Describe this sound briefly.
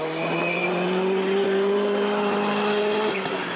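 Autocross touring car's engine running hard at high revs.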